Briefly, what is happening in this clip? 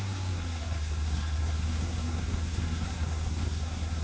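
Turbocharged LS V8 running just after its first start on a fresh Holley Terminator X base tune. It holds a fast idle of about 1,750 rpm.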